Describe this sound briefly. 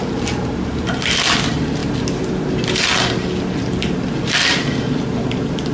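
Kitchen knife slicing through a stack of chard leaves onto a wooden cutting board.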